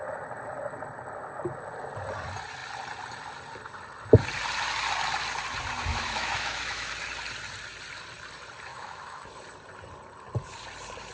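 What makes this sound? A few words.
water trough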